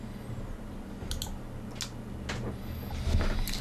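Computer mouse clicking: a handful of sharp single clicks, spaced about half a second to a second apart, over a low steady hum. A louder low thump comes near the end.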